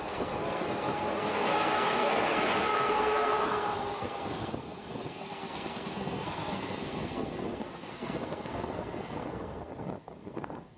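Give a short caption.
Passenger train passing: CP electric locomotive 5617 hauling the dead locomotive 2623 and a rake of coaches.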